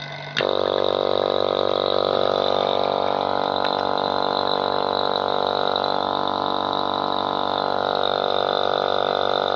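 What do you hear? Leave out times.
DVM rotary-vane AC vacuum pump being test-run after an oil change.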